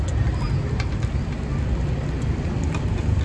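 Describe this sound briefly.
Steady low rumble of street traffic, with scattered light clicks of metal spoons scraping and tapping a metal cake pan with round cups.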